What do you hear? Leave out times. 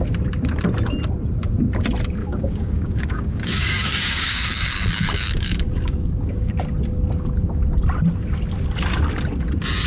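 Fishing reel ticking in quick runs of clicks while a hooked kingfish is fought, over a steady low rumble.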